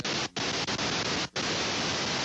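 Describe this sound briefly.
Loud static hiss on the old videotape's sound track, breaking off for an instant a few times.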